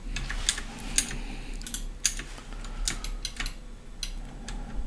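Computer keyboard keystrokes: irregular sharp clicks, a few each second.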